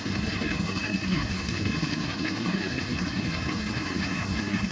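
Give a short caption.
GOA-8-BZ long-arm industrial sewing machine running and stitching through quilted padding, a steady motor and needle-mechanism hum.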